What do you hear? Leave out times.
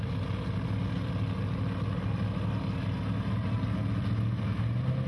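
A drag car's engine note rises as it runs away down the strip. After a sudden cut, a Chevy II Nova drag car's engine idles loudly and steadily close up, with a deep, even rumble for the rest of the time.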